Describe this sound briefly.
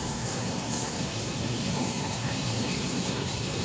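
Steady, even mechanical running noise with no distinct strokes or rhythm.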